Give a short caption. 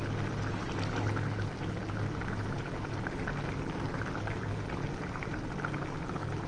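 Spiced egg-curry gravy boiling steadily in a metal kadai.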